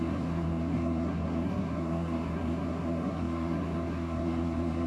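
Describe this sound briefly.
Suzuki DF 2.5 four-stroke single-cylinder outboard motor running steadily, pushing an inflatable dinghy along under way.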